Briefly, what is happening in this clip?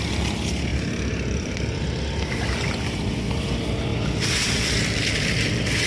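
Steady low rumble of wind buffeting the microphone.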